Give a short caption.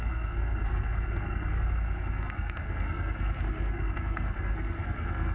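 Yamaha YZF R1 sportbike's inline-four engine running at low speed, heard close up from a tail-mounted camera with heavy wind rumble on the microphone.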